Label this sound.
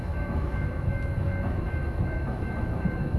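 train horn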